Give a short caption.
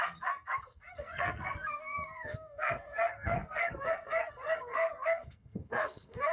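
A dog howling and barking.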